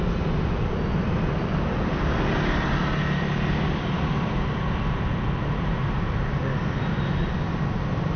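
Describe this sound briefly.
Steady engine and road noise from riding a motorbike through busy street traffic, with other scooters passing.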